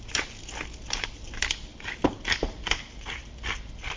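A hand-twisted pepper grinder crushing black peppercorns: a run of irregular, crunching clicks, roughly three a second.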